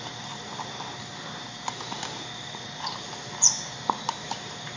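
Light metallic clicks and taps of a screw being fitted and started by hand into the reed valve assembly on a Yamaha DT80's two-stroke cylinder: a few small ticks, one sharper tap about three and a half seconds in and several more just after, over a faint steady whine.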